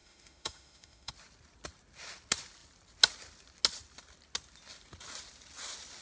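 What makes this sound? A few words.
chopping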